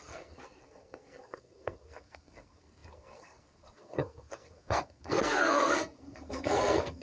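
Ribbon embroidery: a satin ribbon being pulled through fabric held taut in an embroidery hoop. A few light taps and clicks come first, then two scraping pulls of about half a second each near the end.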